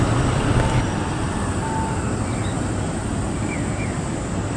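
Outdoor evening street ambience: a steady hum of distant traffic, with a few faint short chirps near the middle.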